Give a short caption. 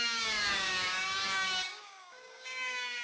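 Electric hand planer running along a cedrorana board.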